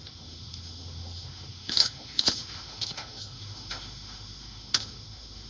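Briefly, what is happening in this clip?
A steel spoon clinking and scraping against a stainless steel bowl while stirring sugar into crumbly steamed ragi flour: a few sharp, irregular clicks over a faint steady low hum.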